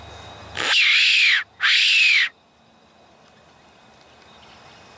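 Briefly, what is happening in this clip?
A Silva fox whistle, a predator call that imitates a distressed animal to lure in a feral cat, is blown in four short loud calls in quick succession.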